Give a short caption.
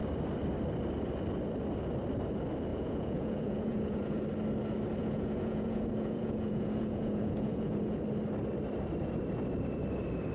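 Steady wind rush over the microphone from a moving motorcycle, with the 2007 Triumph Sprint ST 1050's three-cylinder engine running at an even pace underneath.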